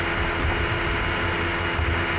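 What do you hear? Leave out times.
Steady hiss and low hum of a recording's background noise, with a few faint clicks.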